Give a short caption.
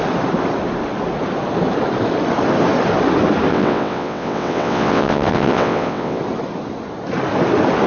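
Ocean surf: waves washing in and receding.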